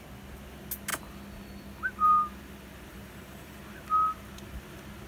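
A person whistling short notes to call puppies, about every two seconds, some opening with a quick upward slide into a brief held note. Two sharp clicks come about a second in.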